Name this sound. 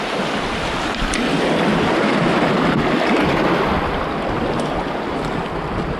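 river rapids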